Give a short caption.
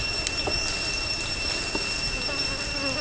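Charcoal crackling and chicken drumsticks sizzling on a wire grill over glowing coals, with scattered small clicks.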